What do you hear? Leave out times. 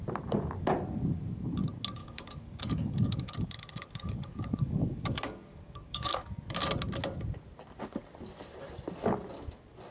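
A bolt-action .300 Winchester Magnum rifle being handled between shots: a series of sharp mechanical clicks and clacks over low rumbling handling noise.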